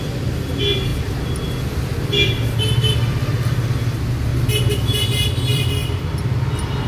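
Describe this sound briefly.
Road traffic: a steady low engine rumble with vehicle horns tooting several times.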